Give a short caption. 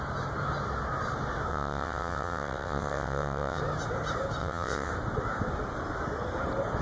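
A large flock of crows cawing as they fly over, many calls overlapping into a continuous chorus.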